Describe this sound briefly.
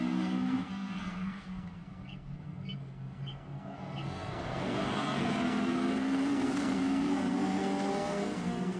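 A pack of road-going saloon cars racing around a short oval tarmac track.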